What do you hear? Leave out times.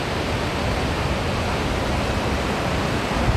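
Floodwater rushing, loud with a heavy low rumble.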